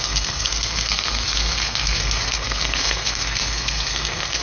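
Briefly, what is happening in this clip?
Hot oil sizzling and crackling under a whole spice-coated pomfret shallow-frying in a pan: a steady hiss with frequent small pops.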